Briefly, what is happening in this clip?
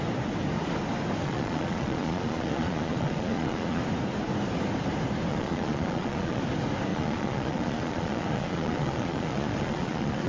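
Loud, steady rushing of a flash-flood torrent.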